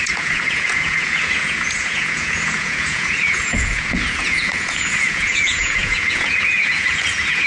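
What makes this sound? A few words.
birds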